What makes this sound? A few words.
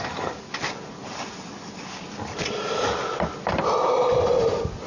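breathing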